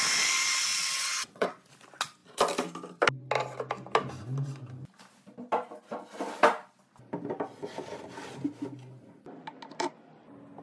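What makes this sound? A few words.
power tool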